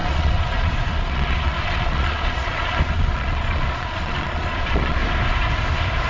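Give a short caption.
Steady engine drone with several held tones, over a heavy low rumble.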